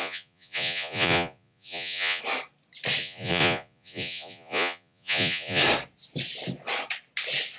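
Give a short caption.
A karate practitioner's sharp breaths and gi rustling as he works through movements.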